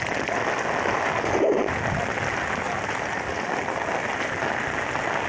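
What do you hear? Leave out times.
Steady rain falling on an open umbrella overhead, an even hiss of drops on the fabric.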